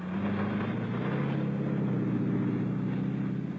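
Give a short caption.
Classic Range Rover's Rover V8 engine running as the vehicle drives.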